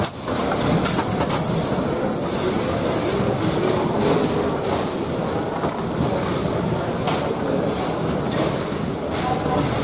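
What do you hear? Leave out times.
Foosball play on a Bonzini table: repeated sharp clacks of the ball being struck and of rods and handles knocking. Under them runs a steady murmur of voices in a large hall.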